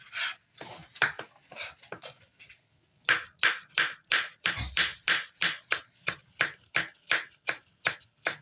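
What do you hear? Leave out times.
Kitchen knife chopping green chilies on a cutting board.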